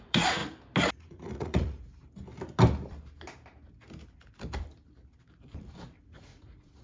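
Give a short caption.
Hand woodworking on a wooden spoon: a long series of short cutting and scraping strokes of carving knives in wood, in quick runs, with knocks of wooden blocks being handled.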